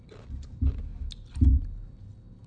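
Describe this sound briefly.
Thin slab ice being bitten and chewed close to the microphone.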